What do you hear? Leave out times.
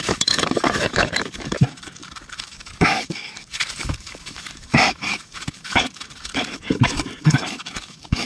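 Gloved hands working a silicone intercooler charge pipe onto a turbocharger outlet: irregular rubbing, rustling and small knocks of handling.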